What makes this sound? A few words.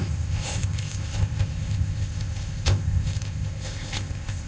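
wire handling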